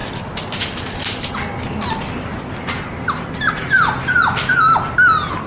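Seven-week-old English cocker spaniel puppies whimpering: a run of short, high whines, each dropping in pitch, about two a second, growing louder in the second half. There is a single sharp click about half a second in.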